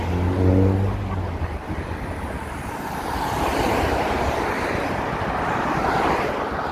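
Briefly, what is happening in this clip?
Busy multi-lane road traffic passing close by: cars going past in waves of tyre noise and engine hum.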